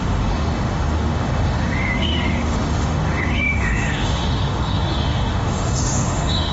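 Outdoor ambience: small birds chirping and twittering in quick short notes, starting about one and a half seconds in, over a steady low rumble.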